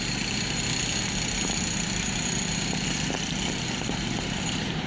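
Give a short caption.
Outdoor city street ambience: a steady wash of traffic noise with a low rumble, and many small scattered ticks over it.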